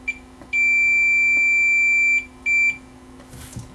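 Multimeter continuity beeper sounding as the probes make and break contact: a short beep, a long steady high beep of nearly two seconds, then another short beep. The beep shows that the resistance across the freshly cleaned contacts is now low enough to register as continuity.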